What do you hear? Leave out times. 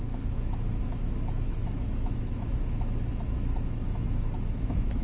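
Car interior noise while driving slowly: a steady low engine and road rumble under the hiss of the air conditioning, which is loud enough to be heard in the recording.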